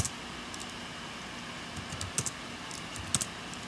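A few sparse keystrokes on a computer keyboard, entering numbers and pressing Enter: one click near the start, a few in quick succession about two seconds in, and one more near the end.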